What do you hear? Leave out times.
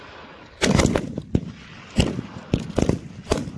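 A line of M4 5.56 mm rifles firing single shots at irregular intervals on a rifle range, several shooters at once.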